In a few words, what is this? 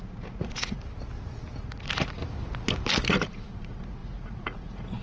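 gas torch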